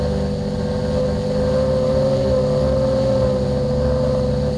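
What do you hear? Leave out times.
Quadcopter's electric motors and propellers whining steadily, heard close up from the camera mounted on the drone.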